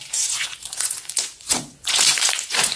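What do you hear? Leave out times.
Crunchy slime full of small beads being kneaded and squeezed by hand, crackling and squishing in irregular bursts with short pauses between squeezes.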